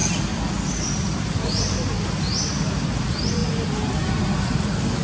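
Outdoor ambience of short, high-pitched chirps, each rising quickly and then holding briefly, repeated about once a second over a steady low rumble.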